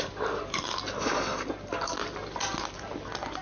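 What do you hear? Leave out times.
A person eating close to the microphone, chewing and slurping thin noodles. A few sharp clicks come through.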